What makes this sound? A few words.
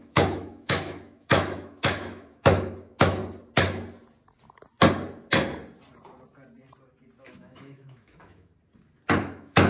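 hatchet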